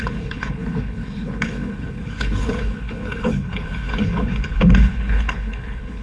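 Ice hockey play heard from a camera mounted on the goal: skates scraping the ice and sticks clicking and clacking, with a heavy thump about five seconds in.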